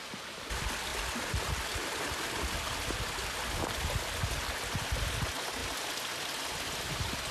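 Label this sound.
stream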